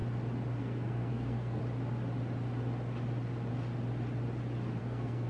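Steady low electrical hum with an even hiss of air noise over it, unchanging throughout: background machine noise in the room, with no speech.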